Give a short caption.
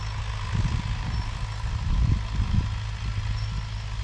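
Tractor diesel engine running steadily with a constant low hum.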